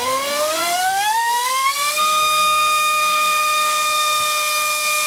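Black Mantis 2847 3900kv brushless inrunner motor spinning a small 4.1x4.1 propeller on a thrust stand: a loud whine that rises in pitch for about two seconds as it spools up, holds steady at top speed, then falls away near the end as it spins down.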